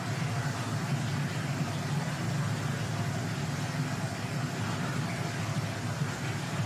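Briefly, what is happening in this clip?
Steady, unbroken low rumbling noise with a faint hiss above it. It has no rhythm and no change in pitch or level, like the masking sound bed of a subliminal audio track.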